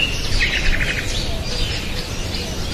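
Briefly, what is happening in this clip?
Several birds chirping and trilling again and again.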